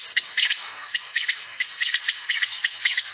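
Quail calling: a rapid, irregular run of short high chirps over a steady high-pitched whine, stopping abruptly near the end.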